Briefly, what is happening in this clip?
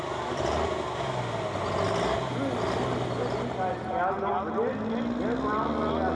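Dodge Ram pulling truck's turbocharged Cummins diesel running at full throttle under the load of a pulling sled, a hard steady engine note with a high whistle over it, its pitch sagging lower as the sled bogs it down.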